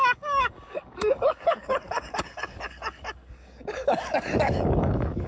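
Several men laughing hard in rapid bursts, with a few sharp pops in between and a noisy rush near the end.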